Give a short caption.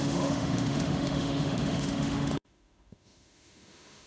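A wood fire crackling and rushing as its glowing embers are stirred in the grate.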